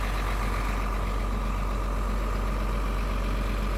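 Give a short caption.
Mercedes-Benz OH1521 bus engine idling with a loud, fierce roar and a steady high whine over it, the intercooler sound the owner admires.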